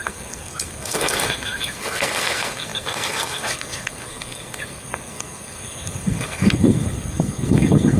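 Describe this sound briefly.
Swamp ambience: a steady high-pitched insect drone, with scattered sharp clicks and short chirps.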